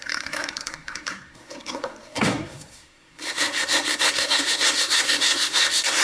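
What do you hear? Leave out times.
Woodworking done by hand, in short takes.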